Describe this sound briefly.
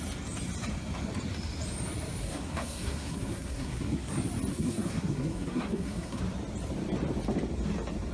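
Tender and coaches of a steam train rolling slowly past on the track: a steady low rumble of wheels on rail with occasional knocks, and several brief high squeals.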